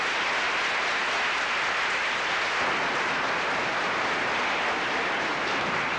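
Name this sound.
audience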